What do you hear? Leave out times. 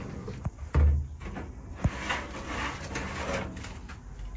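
Countertop air fryer oven's door being opened and a metal tray slid in and knocked into place: a string of separate clicks and clunks.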